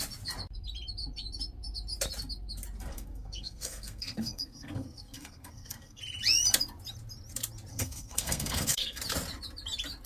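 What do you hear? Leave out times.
Red factor canaries in their cages: scattered high chirps and calls.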